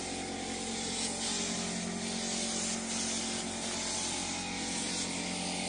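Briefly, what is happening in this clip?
Suction-feed air spray gun hissing steadily as it sprays sealer, with a steady low hum underneath.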